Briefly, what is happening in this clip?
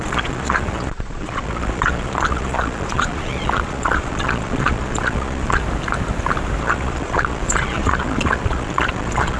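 Puma lapping water from a small pond.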